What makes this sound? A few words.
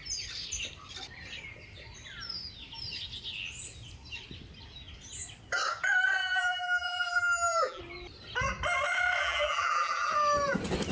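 rooster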